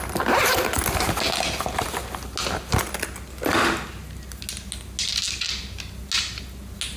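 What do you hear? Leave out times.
Hands handling small makeup items and their packaging.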